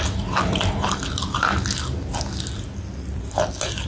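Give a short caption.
Thick slate pencil being bitten and chewed right at the microphone: a run of sharp, irregular crunches as the pencil is broken and ground between the teeth, with pasty chewing in between.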